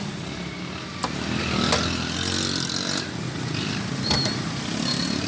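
Steady street-traffic background with a few sharp clinks and knocks, about four in all, as a tin and utensils are handled against the steel tray and counter of a street food stall. One knock a little past the middle leaves a brief high ring.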